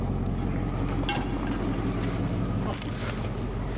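A truck running, heard from inside the cab as a steady low rumble with a few small knocks and rattles.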